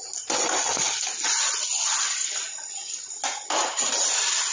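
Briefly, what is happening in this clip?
Okra and beaten egg sizzling in oil in a frying pan, with a metal spatula scraping and knocking against the pan as the mixture is stirred and turned.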